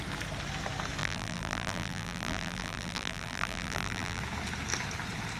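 Steady low rumble of emergency vehicles idling, under an even crackling hiss with faint scattered ticks.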